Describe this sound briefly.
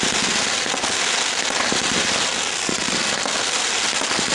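Crazy Crown multi-shot firework cake firing gold crackling shots.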